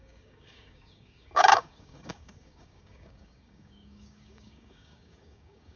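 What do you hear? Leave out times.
Aviary birds.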